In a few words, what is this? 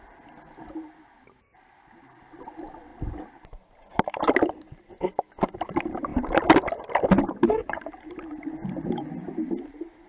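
water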